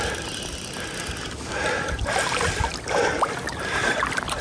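River current rushing and sloshing around a wading angler's legs as he steps through the water, with a few short splashes.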